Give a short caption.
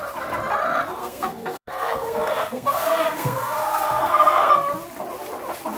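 Domestic chickens clucking, several hens calling over one another, with a few brief breaks in the sound.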